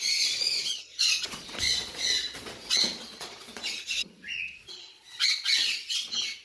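Parrots squawking and screeching in a run of repeated shrill calls.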